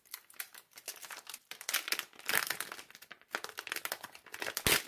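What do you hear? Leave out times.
Crinkly foil and plastic craft packets rustling and crinkling as they are handled and squeezed, in uneven spells with a few sharp clicks.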